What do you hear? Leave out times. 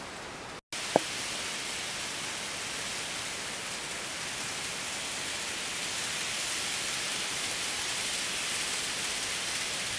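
N-gauge model trains running on the track: a steady hiss-like rolling and motor whir.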